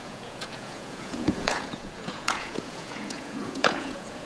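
A sharp crack of a bat hitting a baseball about one and a half seconds in, followed by fainter knocks and, near the end, the smack of the ball into a fielder's leather glove.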